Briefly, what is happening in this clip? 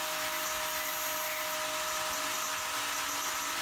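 Electric motor of a saw-blade sharpening jig running, its thin grinding disc grinding the teeth of a circular saw blade with a steady whine and harsh grinding noise.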